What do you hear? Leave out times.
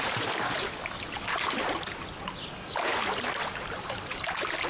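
A swimmer's strokes and kicks splashing in a swimming pool.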